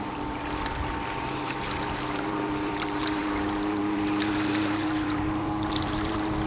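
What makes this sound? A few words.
outboard motor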